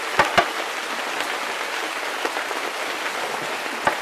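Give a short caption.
Long thin wooden rolling pin knocking against a wooden board as dough is rolled out.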